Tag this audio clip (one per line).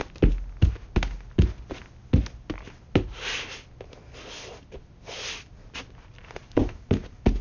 dancing
percussive
hard-surface
bare-feet
Feet